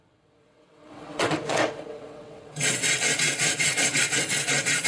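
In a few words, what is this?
chipping hammer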